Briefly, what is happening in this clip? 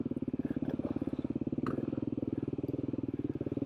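Beta dirt bike's single-cylinder engine running under load on a trail.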